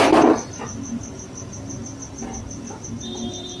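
A brief, loud rush of noise right at the start as the gas stove burner catches, then a cricket chirping steadily, about five high chirps a second.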